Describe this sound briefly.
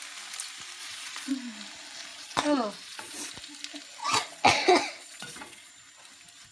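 Napa cabbage sizzling in a frying pan as it is stirred with a wooden spatula.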